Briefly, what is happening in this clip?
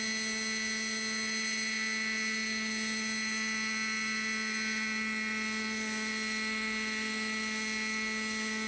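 Raptor 30 RC helicopter's nitro glow engine and rotor running at a steady high pitch while it hovers low.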